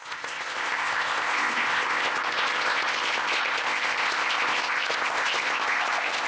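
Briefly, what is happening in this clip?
Audience applauding.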